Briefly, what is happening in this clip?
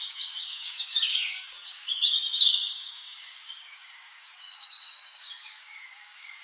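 A songbird singing.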